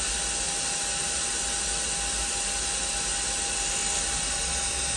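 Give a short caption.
CNC mill spindle running a half-inch end mill in reverse while the machine measures the cutter's diameter on a tool setter: a steady machine hum with a thin whine.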